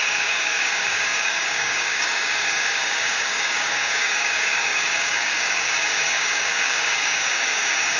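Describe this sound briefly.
Hair dryer running steadily, blowing hot air onto an ESP FHD-1 fixed heat detector.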